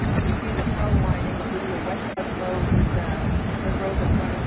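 Steady low roar of a burning gas pipeline fire, with crickets chirping in a steady rapid pulse over it.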